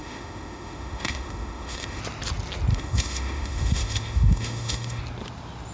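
Footsteps of a person walking, a few irregular soft thuds through the second half, with a single sharp click about a second in.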